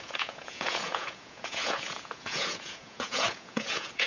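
Grated zucchini being scraped off a plate into a metal mixing bowl: a run of soft, irregular scraping and rustling strokes, with a sharp tap about four seconds in.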